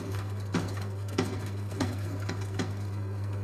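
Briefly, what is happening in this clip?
Reis Eurosystems coin counting machine running.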